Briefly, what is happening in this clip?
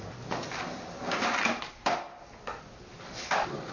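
Skateboard tricks on concrete: repeated sharp clacks of the board's tail popping and the deck landing, often in quick pairs, with the wheels rolling between them.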